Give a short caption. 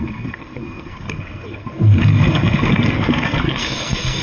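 Scuba diver breathing through a regulator underwater.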